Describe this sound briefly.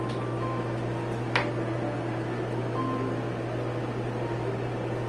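Steady low hum of room machinery.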